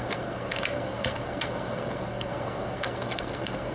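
Computer keyboard keystrokes: a dozen or so separate key clicks at an irregular pace, over a faint steady low hum.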